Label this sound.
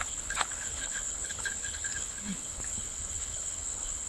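insects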